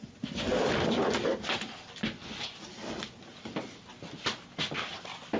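A large whiteboard being handled and carried off by hand: a rustling scrape about half a second in, then a few scattered knocks and bumps.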